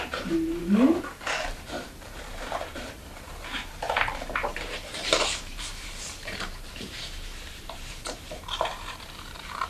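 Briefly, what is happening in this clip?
Large sheets of paper rustling as they are handled, with intermittent snips of scissors cutting them.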